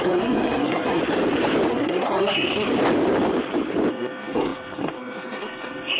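Steady rumble of a moving road vehicle with wind buffeting the microphone. Two short high chirps come about two and a half seconds in and again near the end.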